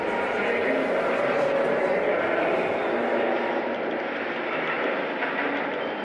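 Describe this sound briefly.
Indistinct voices over room noise.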